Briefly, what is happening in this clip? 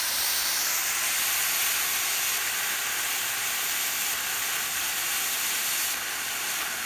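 Black smoke firework can burning with a steady hiss as the smoke pours out.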